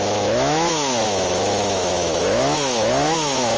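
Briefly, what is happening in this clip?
Poulan Woodshark two-stroke chainsaw engine running while the throttle is feathered.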